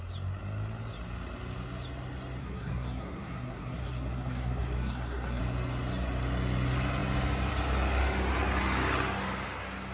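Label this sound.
tractor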